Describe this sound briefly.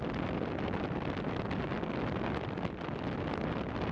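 Steady, loud rush of wind buffeting the microphone on an open flex-wing microlight trike in flight.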